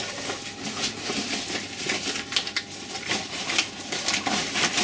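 A packet rustling and crinkling in the hands as gasket parts are slipped back into it, with small irregular clicks.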